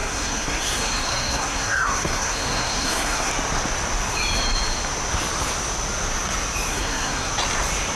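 Tropical rainforest ambience: a steady high-pitched insect drone, with short high calls repeating every second or so and one falling call about one and a half seconds in. Faint footsteps on a dirt trail.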